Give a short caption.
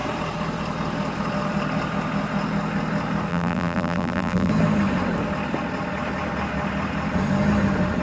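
Diesel engine of a Ford F-250 pickup running steadily.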